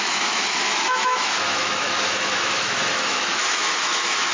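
Loaded UD Trucks Quester diesel truck climbing a steep grade under load and passing close by: steady engine and tyre noise, with a short horn toot about a second in.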